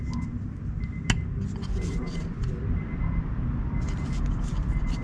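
A small cardboard box being handled in the hands, with intermittent crinkling and rustling and one sharp click a little over half a second in.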